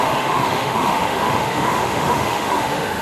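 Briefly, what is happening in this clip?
Express passenger train passing close at speed.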